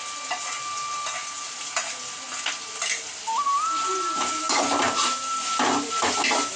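A metal spoon stirring onions and tomatoes sizzling in a steel frying pan, with a run of clinks and scrapes against the pan in the second half. A thin whistling tone is held throughout, dipping and rising in pitch now and then.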